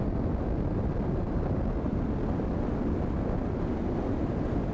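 Steady wind rush on the camera microphone over the running 660 cc three-cylinder engine of a Triumph Street Triple S 2020 (A2 version), cruising at dual-carriageway speed.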